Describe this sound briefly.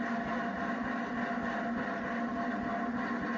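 LNER A4 Pacific steam locomotive No. 60009 standing or moving very slowly, giving off a steady hiss of escaping steam with a humming tone under it and no exhaust beats.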